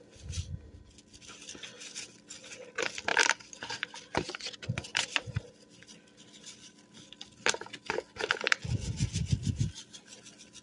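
Au jus gravy-mix packet rustling and crinkling as the powder is shaken out of it, with scattered faint taps and scrapes and a couple of dull low bumps.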